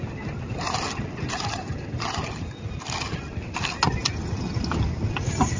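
Wet concrete being worked by hand: boots and shovels sloshing and scraping through the wet mix in irregular splashes, about one a second, over a steady low rumble.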